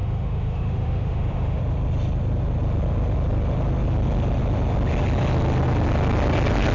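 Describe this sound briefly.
Freight train led by BNSF ES44C4, BNSF C44-9W and NS SD70M-2 diesel locomotives approaching and passing close by, very loud. The deep rumble of the diesel engines builds first.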